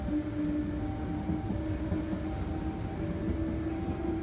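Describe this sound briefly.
JR 205 series electric commuter train pulling away, its motor whine rising slowly in pitch as it gathers speed over the rumble of the running train.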